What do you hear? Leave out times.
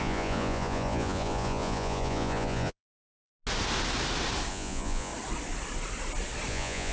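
Large waterfall rushing: a steady, loud wash of falling water.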